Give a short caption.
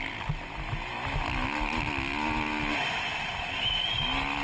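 Kawasaki KX450 motocross bike's four-stroke single-cylinder engine, ridden hard, its pitch rising and falling over and over as the throttle is opened and shut. Wind noise buffets the microphone throughout.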